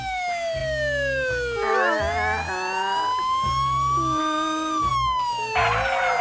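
Police siren wailing slowly: its pitch falls for about two seconds, climbs back up over the next three, then falls again near the end.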